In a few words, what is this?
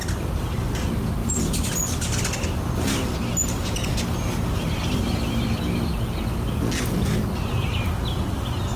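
bird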